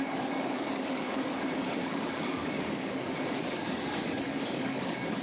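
Freight train passing close by, the wheels running on the rails in a steady, loud rolling noise that does not let up.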